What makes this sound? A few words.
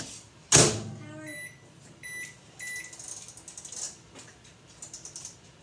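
microwave oven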